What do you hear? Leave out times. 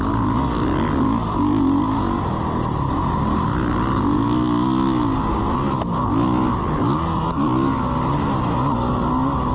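Motocross dirt bike engine being ridden hard around a track, its pitch climbing and dropping again and again as the throttle is worked through the turns and jumps.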